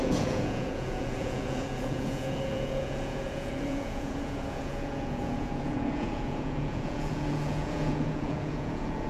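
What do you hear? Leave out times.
Tobu 9000 series electric train running, heard from inside the car: the motor whine slowly rises in pitch as the train gathers speed, over a steady rumble of wheels on rail.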